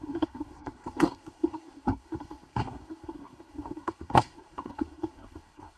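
A person chewing a bite of pumpkin twist, a baked croissant-dough pastry, close to the microphone: irregular wet clicks and smacks, a few of them louder.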